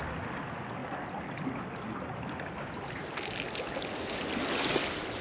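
Outdoor shoreline ambience: wind on the microphone and sea water washing against rocks, with a few faint clicks and small splashes in the second half.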